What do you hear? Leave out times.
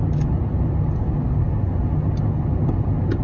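Steady low rumble of road and engine noise heard inside a moving car's cabin.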